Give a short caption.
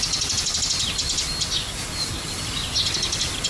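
Small birds singing.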